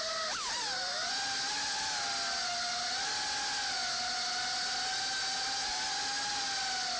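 Brushless motors and ducted propellers of a GEPRC Cinelog 35 cinewhoop drone, a loud high-pitched whine holding mostly steady in flight. The pitch jumps up and dips back about half a second in and again near the end as the throttle is punched and eased.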